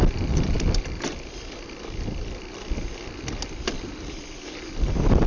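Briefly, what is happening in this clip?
Wind buffeting and road rumble on a bicycle-mounted camera as the bike rolls along a street, with a few sharp rattling clicks.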